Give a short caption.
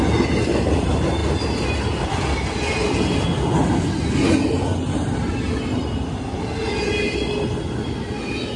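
CSX intermodal freight train's container and trailer cars rolling past: a steady rumble and clatter of steel wheels on rail, with high squealing from the wheels.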